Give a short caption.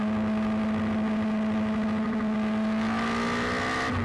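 Suzuki Hayabusa 1300 inline-four motorcycle engine in a race car, running hard through an Akrapovic exhaust, heard loud from the cockpit. Its pitch climbs slowly.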